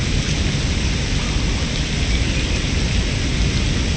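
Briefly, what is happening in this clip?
Steady, even outdoor hiss with a low rumble underneath, unchanging throughout, with no single event standing out.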